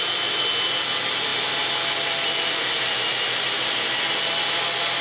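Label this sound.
chainsaw mortiser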